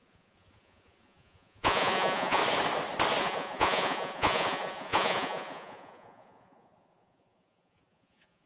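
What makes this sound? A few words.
pistol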